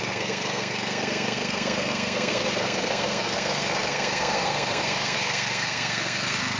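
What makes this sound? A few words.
garden tractor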